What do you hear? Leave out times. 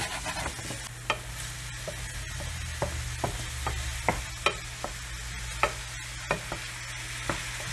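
Diced onions, celery and carrots sizzling in hot oil in a skillet while a wooden spoon stirs them, with irregular clicks and scrapes of the spoon against the pan.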